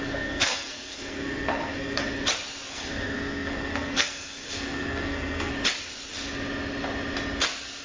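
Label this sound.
hand tool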